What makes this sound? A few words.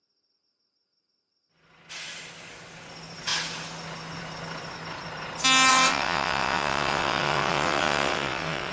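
bus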